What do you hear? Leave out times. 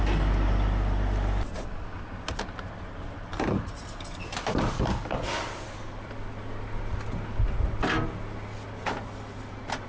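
Clanks and knocks of boots on a John Deere combine's perforated metal steps and platform and of hands on its cab door and rail, about ten sharp hits spread out.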